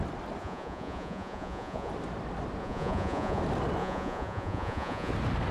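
Sea waves washing over a rocky shore, with wind buffeting the microphone; the wash swells louder about halfway through, and there is a single small knock near the end.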